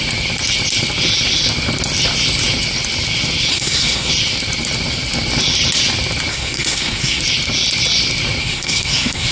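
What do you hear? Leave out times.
Insects chirping: a steady high trill runs underneath.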